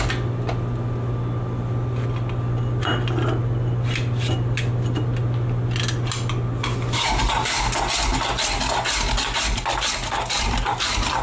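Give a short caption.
Handheld metal ice shaver scraped rapidly back and forth across a block of ice, shaving it for raspados, in quick continuous strokes.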